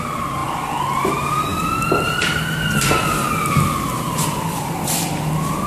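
Emergency vehicle siren wailing, its pitch slowly rising and falling in long sweeps of about two to three seconds each.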